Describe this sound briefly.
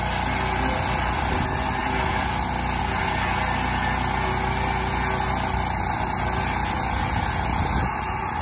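Pressure washer running steadily while a turbo tip on an extension wand sprays water at aluminum siding to strip chipped paint.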